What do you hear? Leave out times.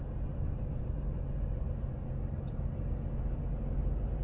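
Volvo FH truck driving at around 45 km/h, heard inside the cab: a steady low engine drone with road noise.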